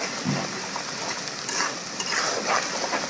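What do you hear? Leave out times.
Chopped onions, green chillies and ground spices sizzling in hot oil in a karahi, with a metal spatula stirring and scraping the pan in short strokes.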